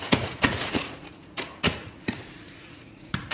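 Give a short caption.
A fired lump of glazing powder crumbles over a wooden-framed mesh sieve with a run of sharp clicks and taps as the ceramic beads drop free.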